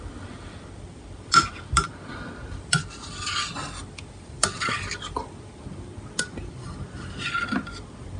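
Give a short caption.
Metal spoon stirring hot chocolate in a ceramic mug, scraping round the inside in long spells with a few short breaks and the odd sharper clink against the side. It opens with a brief loud clatter of cutlery.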